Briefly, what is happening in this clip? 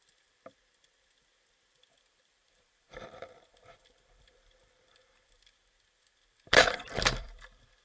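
Underwater sound: scattered faint clicking and crackling over a faint steady high whine.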